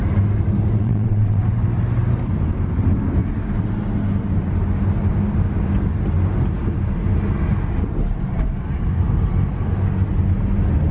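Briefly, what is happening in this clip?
Car engine running steadily with road noise: a low drone.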